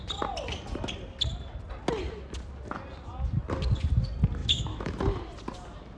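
Tennis rally on a hard court: several sharp strikes of rackets on the ball and ball bounces on the court, with voices in the background.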